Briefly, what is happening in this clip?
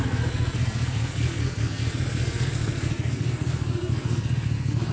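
A 2020 Kawasaki Ninja ZX-10R's inline-four engine idling steadily through a Yoshimura R-11 aftermarket exhaust, with no revving. The level changes abruptly a few times.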